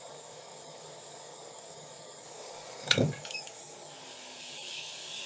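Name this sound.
air blower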